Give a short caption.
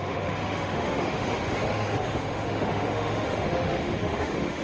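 Motorcycle riding along a road: a steady engine hum under continuous wind and road noise.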